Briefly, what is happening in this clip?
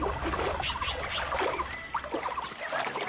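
Splashing of deer hooves wading through shallow swamp water, mixed with short squeaky animal calls scattered irregularly throughout.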